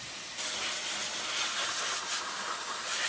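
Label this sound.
vacuum blower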